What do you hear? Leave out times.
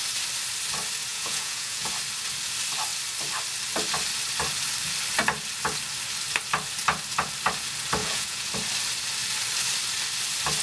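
Sliced onion and bacon bits sizzling steadily in a frying pan while a wooden spatula stirs and scrapes them, with scattered clicks of the spatula against the pan that come in a quicker run late on.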